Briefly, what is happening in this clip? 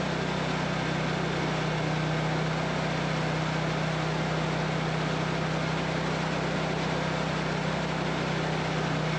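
Commercial lawn mower's engine running steadily under way, heard from on the machine.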